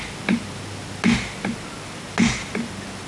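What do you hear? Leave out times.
A hammer striking the top of an 8-foot ground rod, driving it into hard, rocky clay soil.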